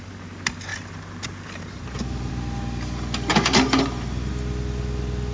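Mini excavator's diesel engine starts running steadily about one and a half seconds in, a low, even drone, with a short scraping clatter just before the middle as the bucket works in the soil. Before it comes in, only a low hum and a few faint clicks.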